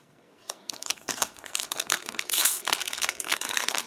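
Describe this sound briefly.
Foil wrapper of a Pokémon booster pack crinkling as it is ripped open across the top by hand. A few light clicks of card handling come first.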